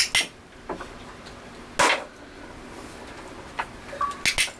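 Handheld dog-training clicker snapping: a quick double click near the start, a single sharp click about two seconds in, and another double click near the end. The clicks mark the puppy's sit for a food reward.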